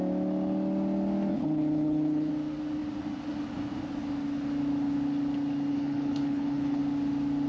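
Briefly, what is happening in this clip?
Audi R8 V10 Spyder's naturally aspirated V10 through an ASG exhaust with its valves open.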